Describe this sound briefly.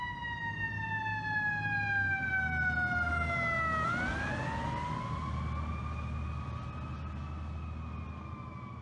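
Fire truck siren wailing in long, slow sweeps.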